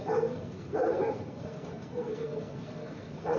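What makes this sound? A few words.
dog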